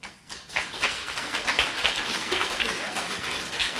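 A small audience applauding, the clapping starting about half a second in and holding steady.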